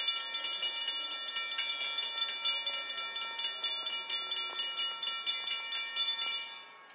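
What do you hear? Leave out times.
Railroad grade-crossing warning bell ringing rapidly and loudly as the crossing activates and its gates come down ahead of an approaching train.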